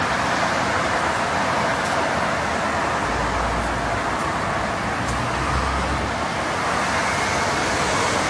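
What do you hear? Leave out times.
Road traffic, cars running on a city street.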